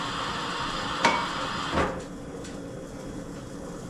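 A utensil knocking lightly on cookware twice, about a second in and again about two seconds in, over a faint steady hiss.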